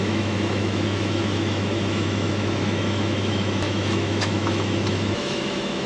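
Steady mechanical hum and rushing air, like ventilation machinery running; a low hum in it cuts out about five seconds in. A few light clicks of a hand tool at the switch terminals come just before.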